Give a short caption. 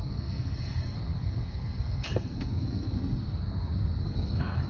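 A steady high insect trill over a low background hum.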